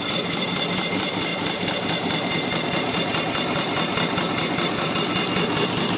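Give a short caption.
Small single-cylinder steam engine on a vertical wood-fired boiler, running fast with a rapid, even beat of exhaust over a steady steam hiss. Its cylinder has just been oiled with steam oil.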